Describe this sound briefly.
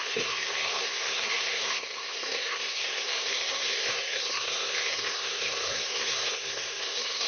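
Chopped onion frying in hot oil in a pot.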